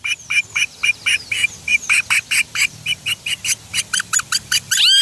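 Great kiskadee nestling calling in a rapid series of short, high peeps, about four or five a second, ending with a louder, drawn-out squawk that rises and falls in pitch.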